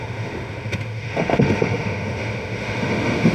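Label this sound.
wind and waves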